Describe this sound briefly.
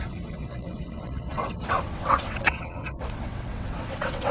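Chesapeake Bay Retriever puppies and their mother at play, with short scattered puppy yips and whimpers.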